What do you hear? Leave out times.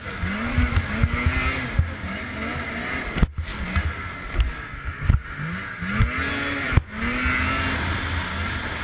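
Race snowmobile engine revving up and falling back over and over as the throttle is worked through the bumps and corners of a snowcross track, with a steady rush of wind and track noise on the helmet camera's microphone. The sound drops out briefly a few times.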